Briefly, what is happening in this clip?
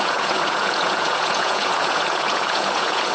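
Duck curry cooking in a pot, a steady sizzling and bubbling hiss.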